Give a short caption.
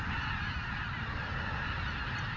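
A large flock of snow geese calling in flight, a dense continuous chorus of honks.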